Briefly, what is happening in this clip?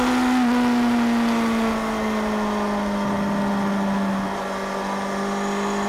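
Kawasaki Z1000's inline-four engine running at steady high revs under the throttle.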